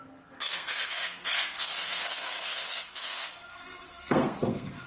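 Hissing spray in four or five short bursts and then a longer spray, as the stripped diesel injector's parts are sprayed clean, followed by a brief clatter near the end.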